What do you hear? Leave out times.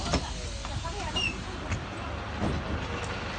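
Engine of a red double-decker bus running steadily.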